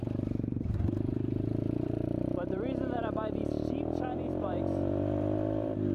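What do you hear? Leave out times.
A Chinese dirt bike's single-cylinder engine running under way at a fairly steady pace.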